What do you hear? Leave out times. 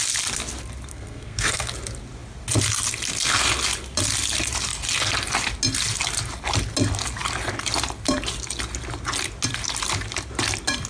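Hands squeezing, poking and pressing slime: a run of wet clicks, pops and squelches.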